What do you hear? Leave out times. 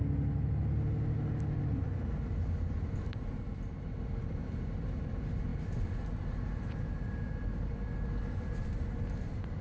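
Diesel engine and drivetrain of an Alexander Dennis Enviro 400 double-decker bus running under way, heard from the rear seats inside the lower deck. A deep engine rumble swells and eases with the driving, and whines glide up and down in pitch as the bus speeds up and slows.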